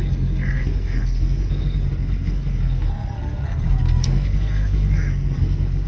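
Small boat's motor running steadily at low speed, with a few short high calls over it and one longer wavering call a little past halfway.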